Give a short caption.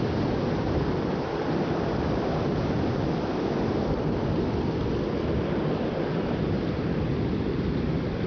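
Steady rushing of fast-flowing river water, a dense even noise with no breaks.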